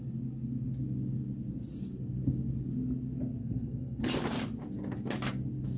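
Pen writing on paper in a few short scratchy strokes, the loudest a little after the middle, over a faint steady low hum.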